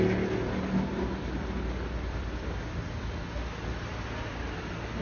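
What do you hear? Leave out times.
Steady low background rumble and hiss, of the kind road traffic makes.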